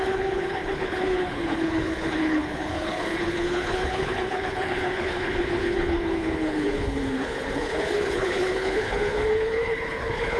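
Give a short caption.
Electric go-kart's motor whining, its pitch rising and falling again and again as the kart speeds up and slows for corners, over a steady low rumble from the kart on the concrete track.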